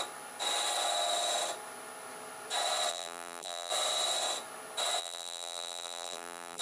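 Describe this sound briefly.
Half-inch spindle gouge taking light cuts on a wooden piece spinning on a lathe, cutting a small chamfer.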